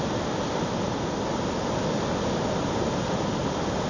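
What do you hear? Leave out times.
Ocean surf washing steadily as one constant rushing noise.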